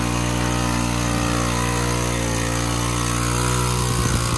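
ATV engine running at a steady pitch as the four-wheeler churns through deep mud, with a rougher, choppier stretch of sloshing near the end.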